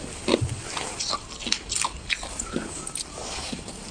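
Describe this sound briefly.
Hard clear ice being bitten and chewed close to the microphone.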